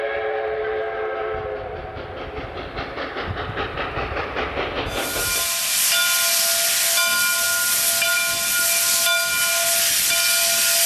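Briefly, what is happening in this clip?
Canadian Pacific 2-8-0 Consolidation steam locomotive No. 3716 working hard under load, its exhaust beating low.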